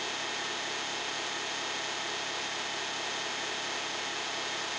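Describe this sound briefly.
Kubota RTV-X1100C's three-cylinder diesel engine idling steadily at the exhaust, still warming up after a cold start.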